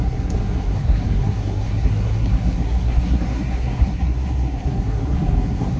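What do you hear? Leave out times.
A car driving slowly on a narrow road, heard from inside: a steady low rumble of engine and tyres.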